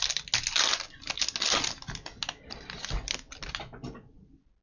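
Foil wrapper of a Panini Select trading card pack being torn open and crinkled by hand: a run of crackling rustles with a couple of louder rips in the first two seconds, dying away about four seconds in.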